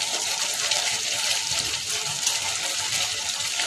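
Thickened Manchurian gravy simmering in a frying pan, giving a steady hiss and bubbling.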